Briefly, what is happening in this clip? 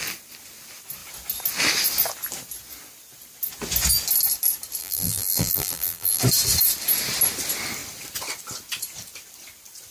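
Two pet dogs, a husky and a curly-coated white dog, playing.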